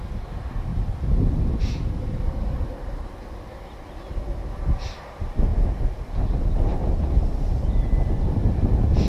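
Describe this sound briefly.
Wind buffeting an action camera's microphone high on an open chimney top: a loud, steady low rumble.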